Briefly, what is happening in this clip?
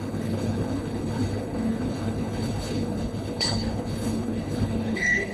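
Shop ambience: a steady low mechanical hum.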